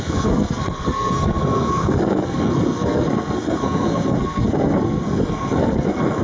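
NS Sprinter Lighttrain electric multiple unit running past along the platform: a steady rumble of wheels on rail.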